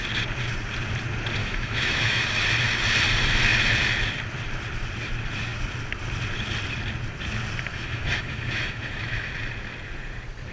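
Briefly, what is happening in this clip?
Steady rushing hiss of something sliding fast over snow, with wind buffeting the camera microphone and a low rumble underneath.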